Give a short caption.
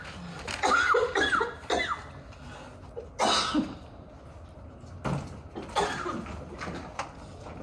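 A woman coughing in several fits.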